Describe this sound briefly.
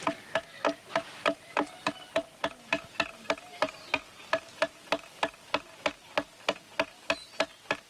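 A carving blade chopping into a block of wood, each stroke a sharp crack.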